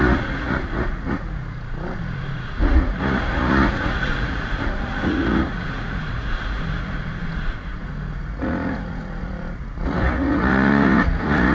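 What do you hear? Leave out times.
Dirt bike engine revving up and down over and over as it is ridden along a rough trail.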